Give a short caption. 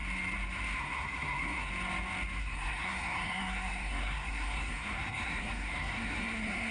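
Onboard race car engine pulling hard, its pitch climbing and dropping sharply at each gear change.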